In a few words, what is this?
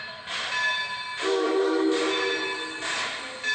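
steam locomotive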